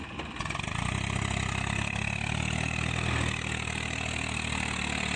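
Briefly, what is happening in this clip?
Eicher 380 tractor's diesel engine pulling a loaded soil trolley.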